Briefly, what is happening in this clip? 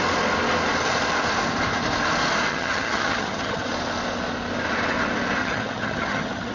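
Excavator-mounted vibratory sheet pile driver (Daedong DPD350T vibro hammer) shaking a steel sheet pile down into the ground, with the excavator's diesel engine running.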